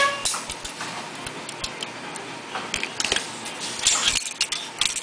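Irregular sharp metallic clicks and taps from the parts of a Yamaha Rhino 700 Dr. Pulley Hi-T clutch being handled and worked with pliers.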